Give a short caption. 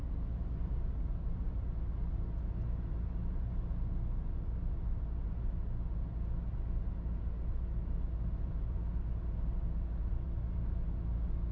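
Mercedes-Benz Atego truck's diesel engine and road noise heard inside the cab, running steadily at cruising speed.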